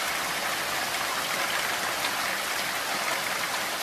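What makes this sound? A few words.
rain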